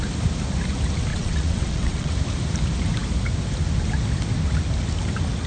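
A small stream trickling past logs and branches, under a louder low rumble of wind on the microphone.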